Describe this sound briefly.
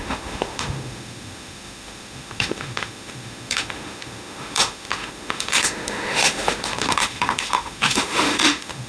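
Trading card pack being opened and its cards handled.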